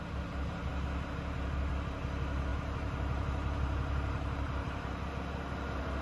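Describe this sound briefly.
Iveco Stralis 460 tractor unit's six-cylinder diesel engine idling steadily.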